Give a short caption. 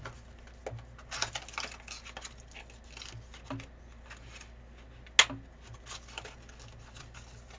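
Trading-card hobby box and pack being opened by hand: scattered clicks and taps of cardboard and plastic being handled.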